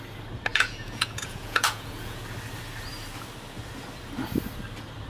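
Several sharp clicks and taps of plastic and metal parts as the white plastic cover is fitted back onto a seatbelt retractor's metal frame by hand, over a steady low hum.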